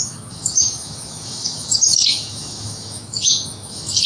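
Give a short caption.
Black-capped chickadee calling.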